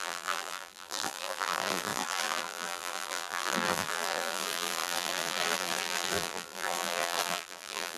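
Plastic bubble wrap crinkling and rustling as it is pulled and cut away with scissors, with a few sharp crackles early on. It grows louder and more continuous from about four and a half to seven and a half seconds in.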